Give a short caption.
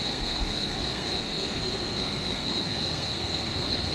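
Insects chirring steadily in one high, slightly pulsing drone.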